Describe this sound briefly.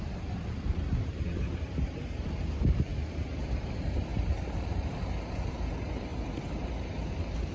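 City street ambience: a steady low rumble of road traffic.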